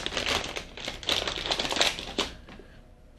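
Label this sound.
plastic bag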